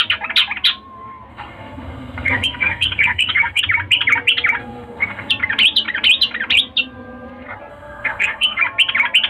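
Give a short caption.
Yellow-vented bulbul (trucukan) calling in bursts of rapid chattering notes.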